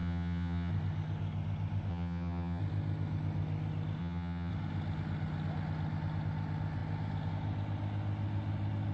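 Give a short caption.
Diesel engines of a Kubota DC-68G crawler combine harvester and a John Deere 4WD tractor running steadily under load as the harvester tows the mud-stuck tractor and its loaded trolley.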